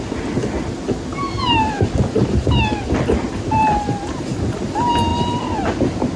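Newborn Thai kittens mewing: four thin, high mews in the middle of the stretch, the last one the longest, over faint rustling.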